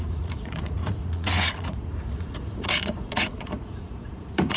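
Socket ratchet clicking in a few short strokes with pauses between, tightening a nut on a radiator fan-assembly bracket.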